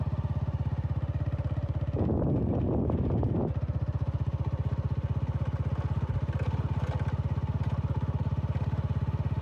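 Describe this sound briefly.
Honda motorcycle engine running steadily under way on a dirt track.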